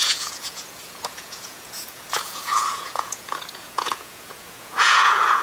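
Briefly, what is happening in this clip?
Paper pages of a small book being turned and smoothed by hand: faint rustles and soft clicks.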